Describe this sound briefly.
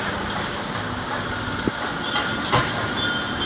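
Hydraulic excavators working: a steady diesel engine drone with occasional sharp metal clanks and scrapes.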